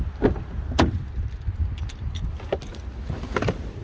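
Citroën car door being unlocked and opened by its handle, with sharp clicks and knocks, the loudest about a second in, and keys jangling as someone climbs into the driver's seat.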